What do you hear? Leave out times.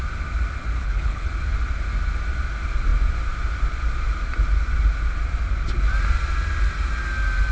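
1991 Camaro Z28 1LE running at speed, heard through a camera mounted low on the outside of the car: heavy wind rumble on the microphone over road noise, with a steady high whine that wavers in pitch.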